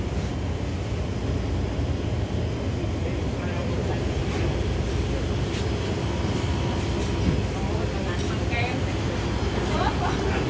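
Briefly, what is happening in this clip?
Busy shop ambience.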